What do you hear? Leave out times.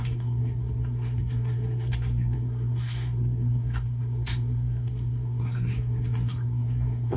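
Wet mouth sounds of someone eating an oxtail by hand: scattered small smacks and sucking clicks over a steady low hum.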